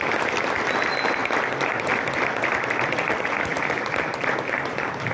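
A room of people applauding: steady, dense hand clapping that begins to thin out near the end.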